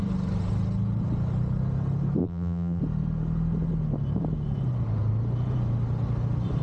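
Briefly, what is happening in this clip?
Motorcycle engine running as it rides along a street.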